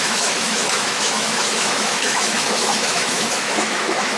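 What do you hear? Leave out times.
Steady splashing and trickling of pond water, with many small splashes and drips as koi crowd and jostle at the surface.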